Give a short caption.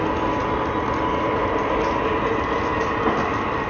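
O scale model freight train rolling along the layout's track: a steady rumble of metal wheels on rail with a steady motor hum.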